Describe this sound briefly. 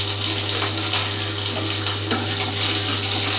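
Diced onions and green chilli sizzling in hot oil in a non-stick kadai while being stirred with a spatula: a steady frying hiss with scattered small crackles and scrapes.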